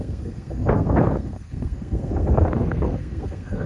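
Wind buffeting the microphone in gusts, with a few bird chirps near the end.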